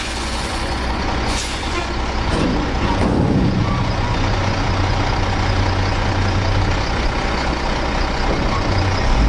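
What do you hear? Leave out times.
Diesel garbage trucks at work.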